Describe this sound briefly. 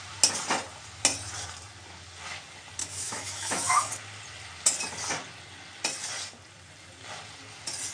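Spatula stirring and scraping potatoes, onion stalks and fried eggplant around a stainless steel kadai, in irregular scrapes and knocks over a faint sizzle.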